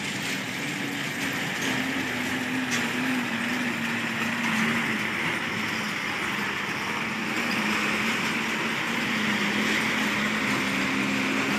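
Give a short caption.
Diesel engines of heavy ten-wheeler dump trucks running as the trucks drive by, the engine note wavering up and down.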